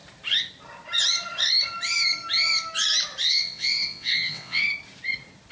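Red-whiskered bulbul giving short harsh calls over and over, about two a second, while a hand grabs for it inside a small cage: distress calls of a bird being caught.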